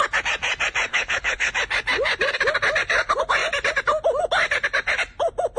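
Laughing kookaburra calling: rapid repeated notes, about seven a second, that swell into a loud, dense, raucous cackle and then ease back to plainer evenly spaced notes near the end.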